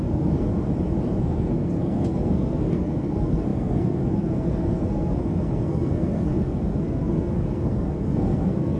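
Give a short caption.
Steady cabin noise inside a Boeing 737-500 in flight: the low, even drone of its CFM56-3 turbofan engines and the airflow over the fuselage, heard from a window seat over the wing.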